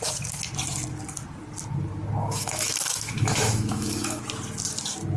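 Homemade slime with rice mixed in being squeezed and stretched by hand, giving irregular crunchy crackles and clicks.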